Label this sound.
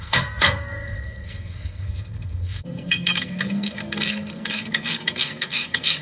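ratchet wrench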